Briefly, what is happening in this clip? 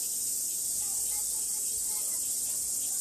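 A loud, steady, high-pitched chorus of summer cicadas that does not let up, with faint distant voices beneath it.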